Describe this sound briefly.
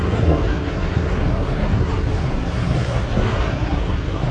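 A motorcycle engine running steadily at low road speed, with road and wind noise and the hum of surrounding street traffic.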